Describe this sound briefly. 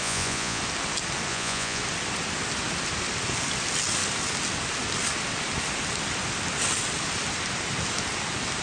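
Chicken and vegetable skewers sizzling over hot coals: a steady hiss with scattered crackles and pops.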